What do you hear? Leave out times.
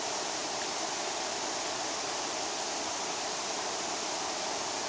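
Multi-tiered waterfall cascading over rock into a shallow, rocky river: the steady, unbroken noise of falling water.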